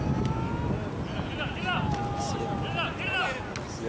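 Distant shouts of players across an outdoor soccer pitch, with one sharp click near the end.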